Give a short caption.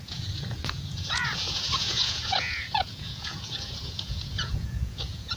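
Francolins dust-bathing in dry sand.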